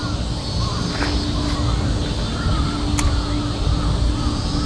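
Outdoor waterside ambience: a low rumble of wind on the microphone and a faint steady hum, under a run of short, repeated chirps. A single sharp click comes about three seconds in.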